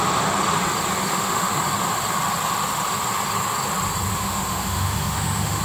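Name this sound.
freight train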